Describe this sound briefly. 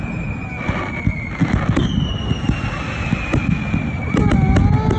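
Fireworks finale: a dense barrage of bangs and crackling.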